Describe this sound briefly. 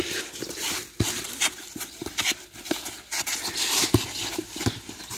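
Players' running footsteps on artificial turf mixed with the thuds of a football being kicked.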